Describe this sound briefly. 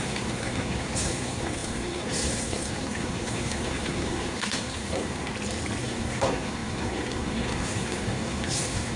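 Battered potato-and-bread sandwiches deep-frying in hot oil in a small pan: a steady sizzle.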